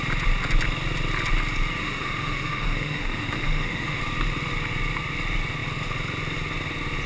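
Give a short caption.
Honda CRF250X dirt bike's single-cylinder four-stroke engine running steadily as the bike picks its way slowly over rocks and roots.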